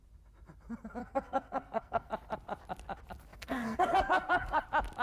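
A woman laughing in rapid staccato bursts, about five or six a second. It starts quietly about half a second in and grows louder and more forceful about three and a half seconds in.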